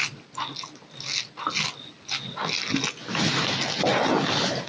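Fingers mixing rice with fish curry on a plate, in short wet squelching strokes, then a handful eaten from the fingers: a longer, louder stretch of mouth noise from about three seconds in as the food goes into the mouth and is chewed.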